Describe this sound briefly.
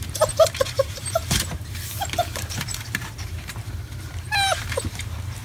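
Five-week-old German Shepherd puppies yipping and whimpering as they play.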